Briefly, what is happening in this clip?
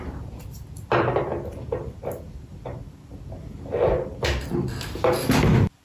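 Handling noises at a bench: light clicks.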